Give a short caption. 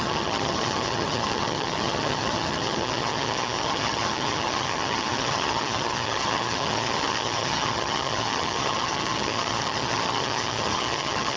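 Cockpit noise of a Grumman F7F Tigercat in flight: the steady drone of its two Pratt & Whitney R-2800 radial engines and the airflow, with an even low pulsing.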